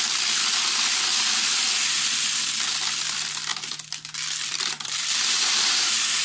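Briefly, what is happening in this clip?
Dry bird seed poured from a plastic pot through a rolled paper funnel into a plastic bottle: a continuous rattling hiss of grains sliding over the paper and falling into the bottle, stopping briefly a few times.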